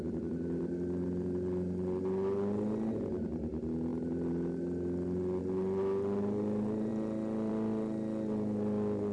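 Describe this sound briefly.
Honda CB400 with a full aftermarket exhaust system, its engine held at about 3,000 rpm for a sound-level test.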